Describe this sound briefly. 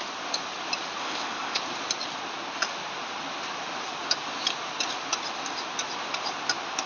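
Metal spatula clinking and scraping against a wok while stir-frying shredded cabbage and carrot.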